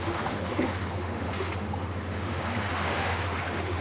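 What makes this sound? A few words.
water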